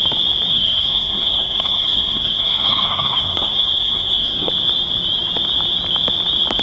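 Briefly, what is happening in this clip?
An animal chorus.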